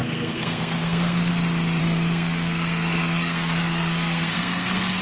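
Ford Light Pro Stock pulling tractor's turbocharged 466-cubic-inch diesel under full load while pulling the sled, running at a steady pitch. A high turbo whine climbs slowly in pitch above the engine note.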